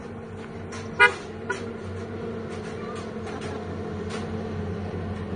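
A motor vehicle's engine running steadily and growing slowly louder, with a short horn toot about a second in and a fainter one just after.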